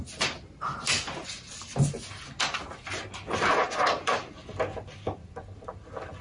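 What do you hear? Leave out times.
Scissors snipping through sheets of paper in runs of short cuts, with a few brief pauses.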